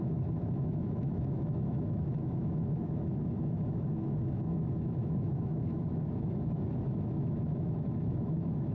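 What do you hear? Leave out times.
Steady cabin noise of a jet airliner in flight: an even, low engine and airflow rumble heard from inside the cabin at a window seat, with a faint steady hum above it.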